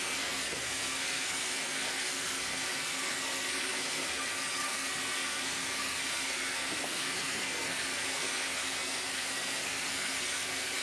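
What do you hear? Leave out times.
Large vertical band saw running steadily while red meranti timber is fed through it to be sawn into boards. A continuous, even machine noise with a steady hum.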